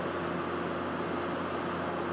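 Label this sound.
diesel locomotive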